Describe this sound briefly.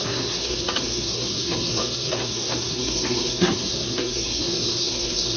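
A few faint clicks and small metal taps from hands and tools working at the spindle of a riding-mower deck.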